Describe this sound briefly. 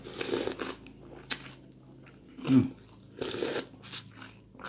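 A person chewing a mouthful of crunchy kerupuk mie (fried noodle crackers) dipped in asinan sauce.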